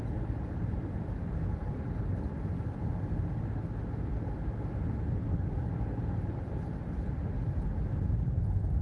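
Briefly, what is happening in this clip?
Steady low rumble of tyres and engine heard from inside a moving car's cabin.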